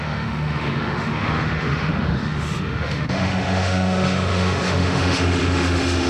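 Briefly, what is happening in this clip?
Single-engine propeller planes (Van's RV homebuilt aircraft) running at high power as they take off and fly past in pairs. The engine pitch slides several times as each group passes.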